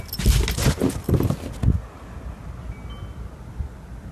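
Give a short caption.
Wind chimes tinkling faintly now and then.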